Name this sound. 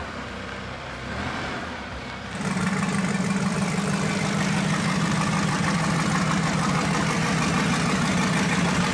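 car engine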